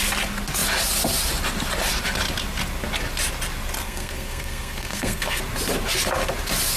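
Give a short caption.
Glossy pages of an album photobook being handled and turned.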